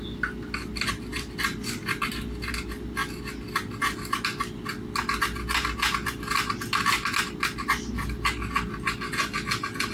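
A small hand tool scratching and clicking against LED module wiring in quick, irregular strokes, getting busier about halfway through.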